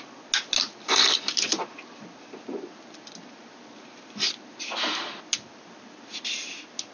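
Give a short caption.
Small metal magnetic balls clicking and rattling as they are snapped together by hand, in irregular clusters of sharp clicks with quiet gaps between.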